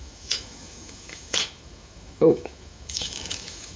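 Protective plastic film being peeled off a Motorola Moto G smartphone's screen: two small sharp clicks, then a faint high peeling hiss near the end.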